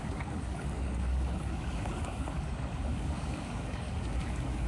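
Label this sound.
flowing water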